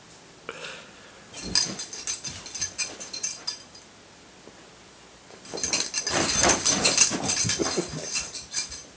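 A dog reacting to a banana held up close to it: short bursts of clicky, scuffling sound, the longest and loudest from about five and a half seconds in to near the end.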